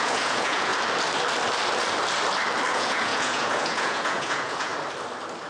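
A room of people applauding, a dense steady patter of many hands clapping that fades out near the end.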